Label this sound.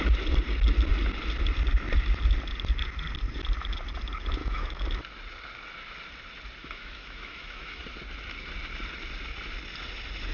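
dog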